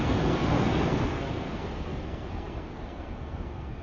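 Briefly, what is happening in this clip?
N700-series Shinkansen bullet trains running through a station at speed: a rushing roar that swells and fades. Three passes are cut together, with the sound dropping out briefly at each cut.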